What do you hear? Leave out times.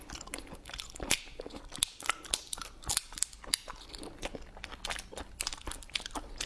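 Irregular clicking and cracking of a raw prawn's shell being peeled apart by hand, with chewing mixed in.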